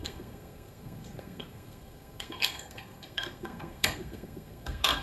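Small metal clicks and clinks of a hex key turning the X-axis belt tensioner screws on an Ender 3 Pro 3D printer, as the screws are tightened to hold belt tension. The clicks come as a scattered run of sharp taps starting about two seconds in.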